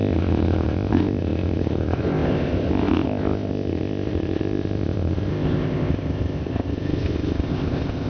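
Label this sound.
ATV engine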